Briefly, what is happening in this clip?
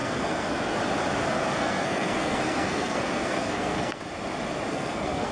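Ocean surf breaking and washing up a sandy beach, the noise swelling and easing slowly as the waves come in.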